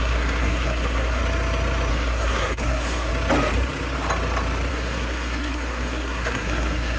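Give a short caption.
Truck engine running steadily, powering the hydraulic pump of a truck-mounted grab crane.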